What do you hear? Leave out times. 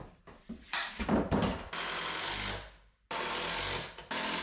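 A few hammer blows on wood.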